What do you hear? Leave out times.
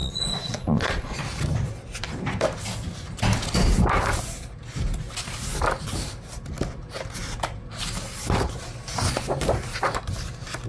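Pages of a hardcover picture book being turned and handled on a wooden table: paper rustling and flapping.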